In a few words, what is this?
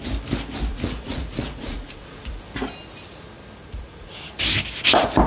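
lemon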